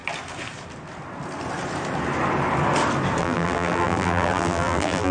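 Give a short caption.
Long willow rods rustling and scraping as they are gathered and bent upward into a basket frame, with several sharp clicks of rods knocking together. A low steady hum runs underneath.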